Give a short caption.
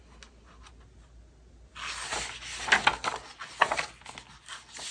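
Soft, irregular rustling and crinkling of a clear plastic diary cover and a plastic sticker storage file being handled, with paper diary pages turned and smoothed flat.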